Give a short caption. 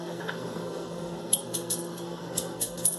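Small metal screws clinking and rattling as they are handled and passed from hand to hand: irregular light clicks.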